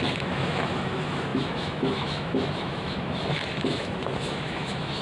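Marker pen writing on a whiteboard: short, irregular strokes and taps over a steady background hiss.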